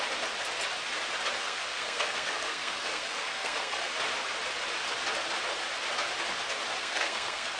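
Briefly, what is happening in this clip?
Steady, even hiss of background noise, like rain, with faint scattered ticks.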